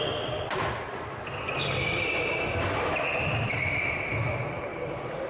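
Badminton play in a sports hall: sharp racket strikes on a shuttlecock, the loudest about half a second in, and several shoes squeaking on the court floor, with footfalls and players' chatter from the surrounding courts.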